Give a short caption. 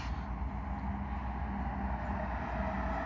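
Lead diesel locomotives of a BNSF double-stack intermodal train approaching, a steady engine drone growing louder.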